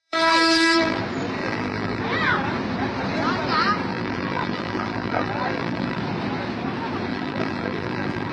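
A vehicle horn sounds once near the start: a single short, steady honk, the loudest thing here. After it comes the steady din of a busy street market, with traffic and people talking in the background.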